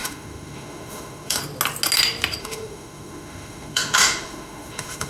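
A metal spoon clinking against a ceramic bowl and a stainless-steel bowl as sugar is spooned in. There are a few light clinks about one and a half seconds in, and a sharper pair about four seconds in.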